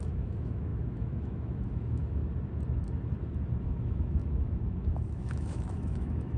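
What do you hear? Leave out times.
Rocket stove burning down to embers.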